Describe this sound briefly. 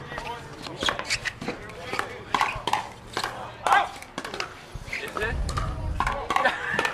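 Pickleball rally: paddles strike a plastic ball in a quick, irregular run of sharp pops. Men's voices call out during the exchange.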